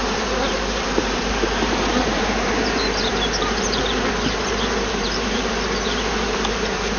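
Honeybees buzzing steadily in a dense hum from an opened hive. Two sharp clicks near the end.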